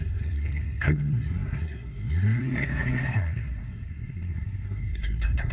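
A 2-litre saloon stockcar's engine running hard, heard from inside the car, with one sharp bang about a second in. Engine revs rise and fall around two and a half seconds in as another car comes close, and a few short clicks and rattles come near the end.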